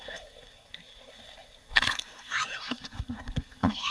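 Swimming-pool water splashing against a camera as it comes up to the surface: a sharp splash about halfway, then sloshing thumps and a louder hit near the end. A child's high voice squeals over it.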